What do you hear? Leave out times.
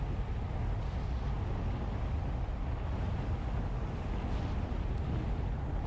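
Steady wind noise buffeting the microphone of a GoPro on a moving car, over a low, even rumble from the drive.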